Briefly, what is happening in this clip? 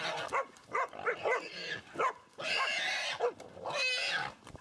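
Feral pig squealing loudly and over and over as hunting dogs hold it, in repeated cries with short breaks between them.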